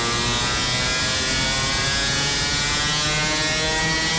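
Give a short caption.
Yamaha RXZ two-stroke single-cylinder motorcycle engine.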